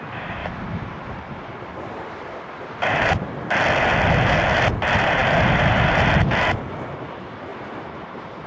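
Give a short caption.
Low, steady rumble of F/A-18F Super Hornet jet engines at taxi, mixed with wind on the microphone.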